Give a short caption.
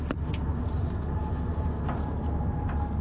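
Heavy diesel truck engine idling steadily.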